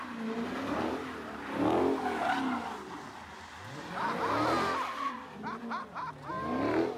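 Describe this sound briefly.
Dodge Charger doing donuts: its engine revving in repeated rises and falls while the rear tires squeal on wet asphalt.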